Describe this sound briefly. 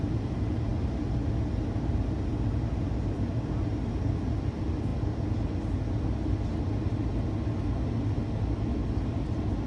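Steady in-flight cabin noise of a Boeing 737-800: a deep, even rumble of airflow and its CFM56-7B engines, heard from a seat at the front of the cabin, with a faint steady high tone above it.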